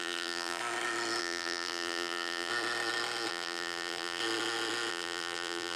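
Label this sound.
nitro engine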